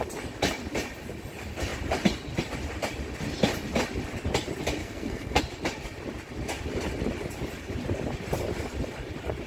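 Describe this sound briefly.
A moving express passenger train heard from on board: the coaches rumble steadily while the wheels clack irregularly over rail joints and points.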